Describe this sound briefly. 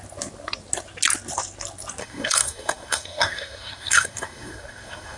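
Eating by hand from a steel thali: chewing, and fingers mixing rice and curry on the plate.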